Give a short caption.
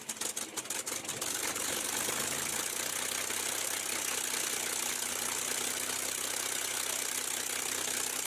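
P-51 Mustang's Packard Merlin V12 aero engine starting.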